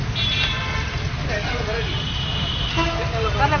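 Road traffic rumbling steadily, with a short vehicle horn toot about half a second in and a longer horn sound from about two seconds in, under background voices.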